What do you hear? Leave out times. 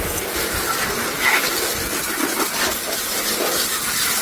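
Water from a plain garden hose spraying and splashing over a car's engine bay, rinsing off foam degreaser.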